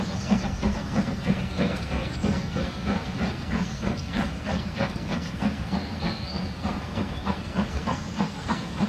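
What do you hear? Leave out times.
Steam-hauled train of coaches pulling away.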